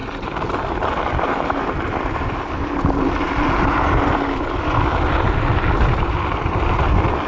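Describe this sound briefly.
Varla Eagle One electric scooter on off-road tyres riding a gravel and dirt trail: wind rumbling on the camera microphone and tyres crunching over gravel, with scattered small clicks and rattles.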